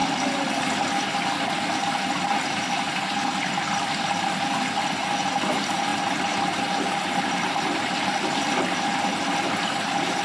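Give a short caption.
Bosch WAY32742 front-loading washing machine in its wash phase: water sloshing in the turning drum over a steady machine hum.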